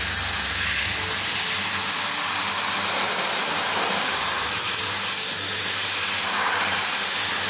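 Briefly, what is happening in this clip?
Pressure washer's high-pressure water jet hissing steadily against clay barrel roof tiles, blasting off lichen and grime, with the washer's motor running underneath.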